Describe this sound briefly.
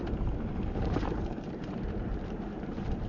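Mountain bike rolling fast down a trail: steady tyre noise with the bike rattling and clattering over bumps.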